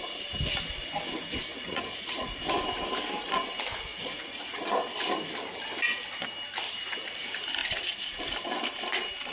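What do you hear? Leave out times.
Several dogs eating from stainless steel bowls on a tiled floor, the metal bowls clinking and scraping now and then as they are nosed around.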